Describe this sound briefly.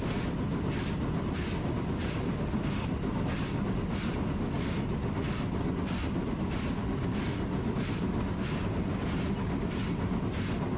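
Steam-hauled rack-and-pinion train running along the track.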